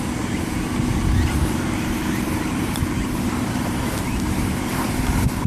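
A sand wedge chip shot played from just off the green: one crisp click of the clubface on the ball about two and a half seconds in. A steady low rumble runs underneath, with a couple of low thumps near the end.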